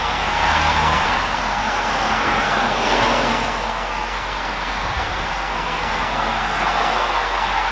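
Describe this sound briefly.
Heavy highway traffic passing close by: a steady rush of tyre and engine noise as cars go past in the next lane, with the tow truck's own engine humming low underneath.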